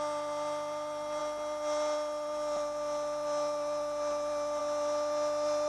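A steady droning tone with overtones, holding one pitch without change.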